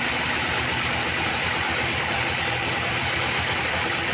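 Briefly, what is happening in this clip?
A sawmill band saw running steadily as it saws trembesi (rain tree) timber on the carriage, giving a constant hum under a dense, hissing machine noise.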